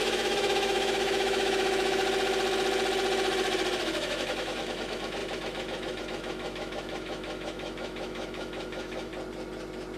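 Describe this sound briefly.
Peake Engines "Hypnocycle" miniature steam engine starting up and running fast.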